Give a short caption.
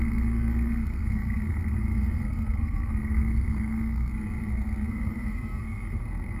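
Radio-controlled model truck running across a tiled floor, its drive whining and rumbling continuously with a pitch that rises and falls as the speed changes.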